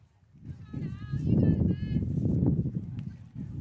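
Players' high-pitched voices calling and chanting at the ballfield between pitches, over a low rumbling noise. It starts about a second in and fades near the end.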